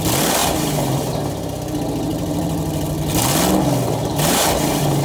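Car engine idling, with two quick revs of the throttle a little past three seconds in.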